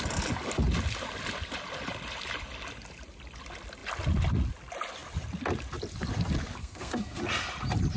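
Wind buffeting the microphone over water moving around a small boat, with a few dull thumps: the loudest about half a second in, another near the middle, and some lighter knocks later.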